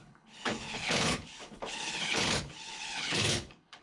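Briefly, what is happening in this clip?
Plastic front grille of a VW T5 Transporter being pressed into its clips.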